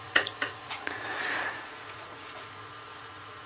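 A few light clicks of a paintbrush against a ceramic palette, then a brief soft swishing as the brush mixes watercolour paint in a well, over a faint steady hum.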